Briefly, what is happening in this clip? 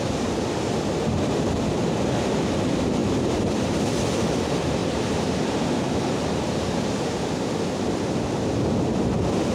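Rough Black Sea surf breaking over shoreline rocks.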